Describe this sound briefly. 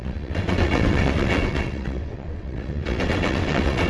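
Freight cars of a BNSF manifest train rolling over a double diamond crossing.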